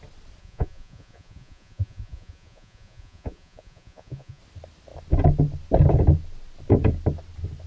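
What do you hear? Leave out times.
Muffled underwater sound of a creek picked up by a submerged camera.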